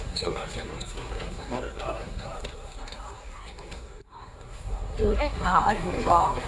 Railway platforms, Train traveling through, Station broadcasting, Sony PCM D50 + Soundman OKM II
桃園縣, 中華民國